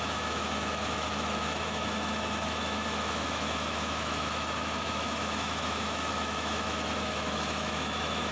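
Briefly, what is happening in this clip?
Heavy diesel engines of a motor grader and a Caterpillar bulldozer running steadily at low revs.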